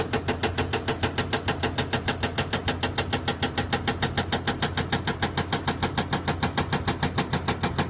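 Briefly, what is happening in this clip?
Komatsu PC200 excavator's hydraulic breaker hammering rock, over the excavator's running diesel engine.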